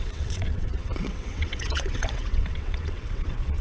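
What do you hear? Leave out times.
Low, steady rumble of wind buffeting the microphone, with scattered light clicks and small splashes as a small rainbow trout is handled and unhooked at the water's surface.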